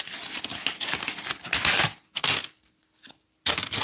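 Rustling and quick clicking as a freshly opened wax pack of baseball cards is handled: wax-paper wrapper and a stack of cards. It runs for about two seconds, then comes back as two short rustles.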